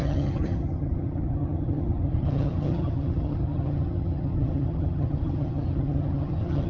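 Alexander Dennis Enviro 300 single-deck bus driving, heard from inside the cabin: a steady engine drone over road rumble, with a low thud about three seconds in.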